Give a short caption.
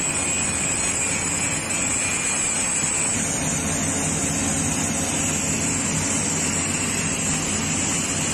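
Electric angle grinder running steadily with a high motor whine, its abrasive disc grinding down the flash-butt weld collar on a steel rail.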